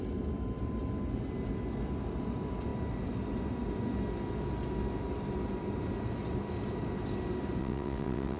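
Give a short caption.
Cabin noise of an Airbus A220-300 taxiing after landing: a steady rumble from its Pratt & Whitney PW1500G geared turbofans running at low power.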